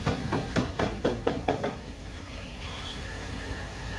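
Hammer blows in quick succession, about nine ringing strikes at roughly four a second, over the first two seconds. A vacuum cleaner runs with a steady whine underneath, coming up louder about three seconds in.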